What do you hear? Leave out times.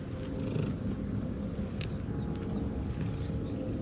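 Domestic cat purring steadily while being stroked, a low continuous rumble, with a steady high-pitched hiss behind it.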